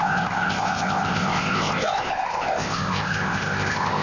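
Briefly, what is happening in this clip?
Emergency-vehicle sirens of responding fire apparatus, several overlapping.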